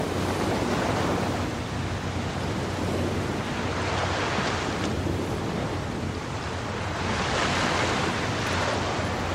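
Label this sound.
waves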